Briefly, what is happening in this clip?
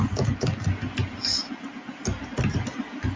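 Computer keyboard typing: irregular clusters of keystrokes as a short line of text is typed.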